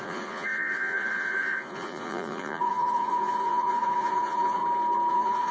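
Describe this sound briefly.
Emergency alert broadcast for a tornado warning.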